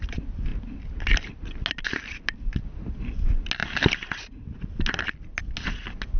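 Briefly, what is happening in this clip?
Leopard chewing and biting on a GoPro camera held in its mouth: irregular crunches, clicks and scrapes of teeth on the plastic housing, with low knocks as it is jostled.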